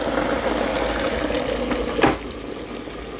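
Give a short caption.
Hot oil in a Presto electric deep fryer bubbling vigorously around freshly dropped floured quail.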